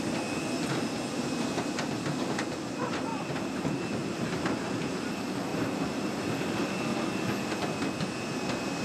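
Airport apron noise: a steady engine drone with a faint high whine, with occasional knocks of footsteps and luggage on metal boarding stairs.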